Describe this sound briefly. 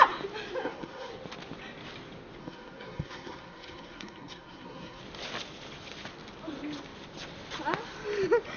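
Women's voices shouting and squealing without clear words during a snowball fight.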